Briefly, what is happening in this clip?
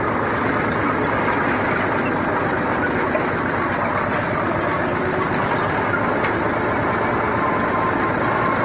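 Tractor engine running at a steady speed as the tractor drives, holding an even, unchanging pitch.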